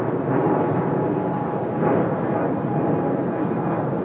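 Boeing 777-200 airliner's twin jet engines at takeoff power as it climbs out: a steady rumble with a faint steady high tone running through it.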